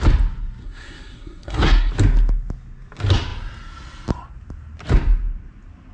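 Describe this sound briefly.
A Fox-body Mustang's manual gear shifter being worked through the gears by hand, clunking into each gate.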